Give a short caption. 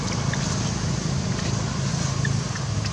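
Steady low outdoor rumble, with a few faint short high squeaks and ticks over it. The sound cuts out completely for a moment early on.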